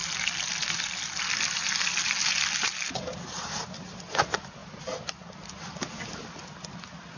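Tomato sauce sizzling in a hot pan over a wood fire, a loud steady hiss for about three seconds. Then it cuts off abruptly to a quieter hiss with scattered sharp crackles from the fire.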